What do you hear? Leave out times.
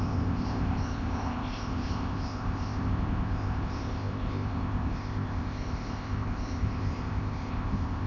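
City park ambience: a steady low rumble of city traffic, the loudest part, with many small birds chirping in short high notes throughout.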